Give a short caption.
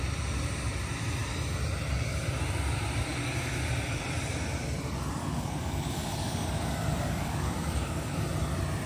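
Steady vehicle noise throughout.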